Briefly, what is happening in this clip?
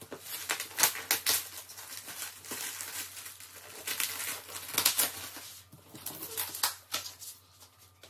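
Scissors snipping and slicing through packing tape and plastic wrap on a cardboard box, with irregular crackles and rustles of the wrap.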